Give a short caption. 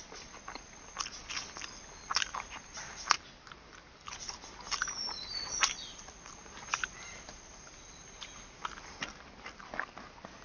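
Close-miked eating.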